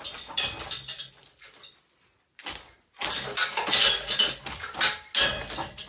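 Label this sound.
wooden beam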